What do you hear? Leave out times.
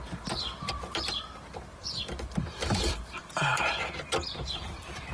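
Scattered sharp clicks and knocks of a hex key and heavy power cables being worked into a car amplifier's screw terminals. Birds chirp briefly and repeatedly in the background.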